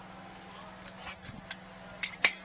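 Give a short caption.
A steady low machine hum.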